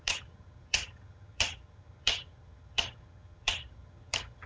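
Finger snapping in a steady beat, about three snaps every two seconds, seven sharp snaps in all.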